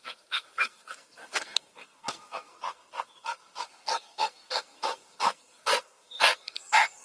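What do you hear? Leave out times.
A dog chewing and gnawing a rotting log.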